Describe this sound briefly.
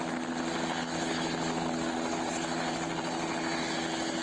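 Light helicopter running: a steady, fast rotor-blade chop with a humming engine tone as it comes in, hovers just above the pad and settles onto it, rotors still turning at full speed.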